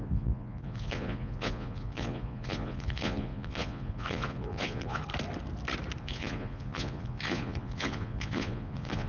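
Marching boots of a three-member flag party striking stone paving in step: sharp footfalls about twice a second, starting about half a second in.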